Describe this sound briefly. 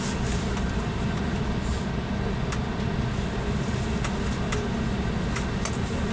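Steady low rumble and hum inside an Embraer E195 airliner's cabin before departure, with scattered small clicks and knocks.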